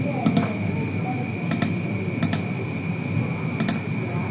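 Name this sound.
computer mouse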